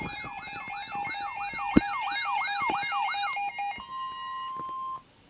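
Several weather radios sounding their alert alarms together: a siren-like rising sweep repeating about three times a second over a steady beep, a high warble and a two-note tone, with a few knocks. The alarms stop about three and a half seconds in. A single steady tone then holds for about a second: the weather radio warning alarm tone that comes before the flash flood warning broadcast.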